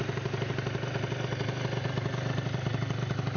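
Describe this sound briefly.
49cc Minarelli two-stroke scooter engine (1E40QMB) breathing through a Leo Vince ZX expansion-chamber pipe, idling steadily.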